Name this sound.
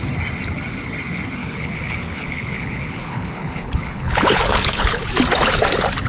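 fish splash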